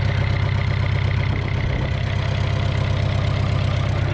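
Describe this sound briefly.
Fiat crawler tractor's four-cylinder diesel engine idling.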